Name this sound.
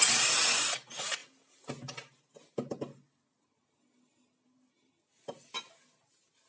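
drill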